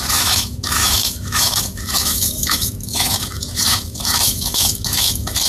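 Metal spoon scraping ground fried edible gum (gond) out of a steel bowl into a cooking pot: a run of gritty scrapes and crunches, about two a second.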